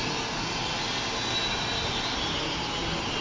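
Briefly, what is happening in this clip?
Outdoor pier ambience: a steady low rumbling noise with the voices of people in the background.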